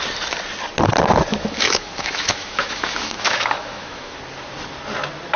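Handling noise from a camera being carried and set down on the ground: a loud rustle about a second in, then scattered clicks, crackles and knocks, and a couple of sharp knocks near the end.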